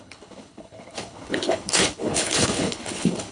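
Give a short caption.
Blue plastic parcel wrapping being cut and torn open with small thread snips: scattered clicks and crinkles.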